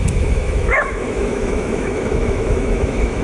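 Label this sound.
dog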